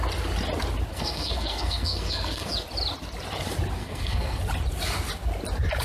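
Steady low rumble of wind on the microphone, with a bird giving a quick run of about eight short, high, falling chirps between about one and two and a half seconds in.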